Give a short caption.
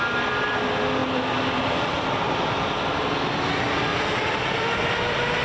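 Jet airliner's engines running loud: a steady rush with a whining tone on top.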